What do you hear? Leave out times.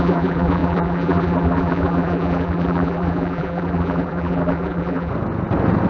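Motorcycle engine running with road and wind rush, heard from the bike as it rides up to a red light and slows.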